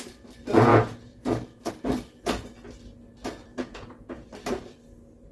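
Wooden cot frame knocking and clicking as it is handled: about a dozen separate sharp knocks, the loudest about half a second in, dying away near the end.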